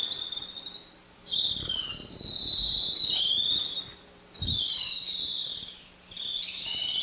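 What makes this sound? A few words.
drill press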